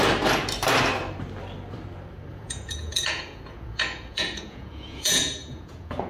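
Scattered sharp metallic clinks and knocks from bolts, small metal parts and hand tools being handled while fitting an engine mount; the loudest clink comes a little past five seconds in.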